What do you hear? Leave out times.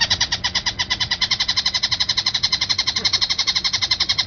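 Oriental dollarbird (tengkek buto) calling in a fast, unbroken run of repeated notes.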